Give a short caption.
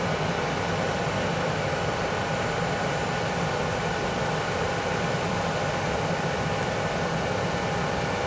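Boeing 737-800 jet airliner sitting on the stand with its machinery running: a steady jet whine over a constant rushing noise that does not spool up or down.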